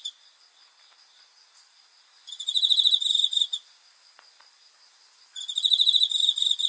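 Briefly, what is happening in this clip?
A male cricket singing.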